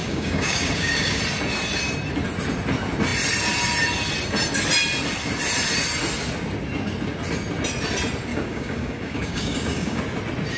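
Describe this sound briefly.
Freight train of covered hopper and tank cars rolling past: a steady rumble of steel wheels on rail.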